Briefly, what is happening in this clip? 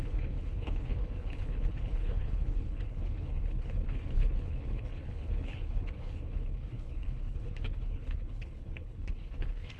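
A car on the road: a steady low rumble of engine and road noise, with a few faint clicks.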